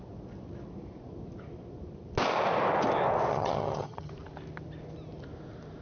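A single gunshot about two seconds in, followed by a loud rushing noise that lasts about a second and a half before dropping away.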